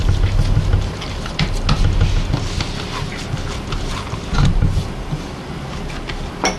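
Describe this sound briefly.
Hands working a paper-thin sheet of oiled dough on a work surface.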